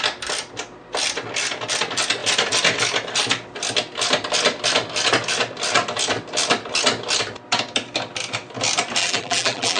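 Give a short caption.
Socket ratchet with an extension clicking in rapid, even runs as a bolt on the radiator's air scoop is turned, with a few short pauses.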